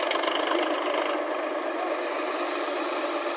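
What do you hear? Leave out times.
Sonalika tractor's diesel engine running steadily, driving a thresher while chickpea plants are fed into it.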